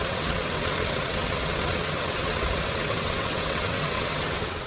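Small waterfall splashing into a rock pool: a steady rush of falling water that fades out near the end.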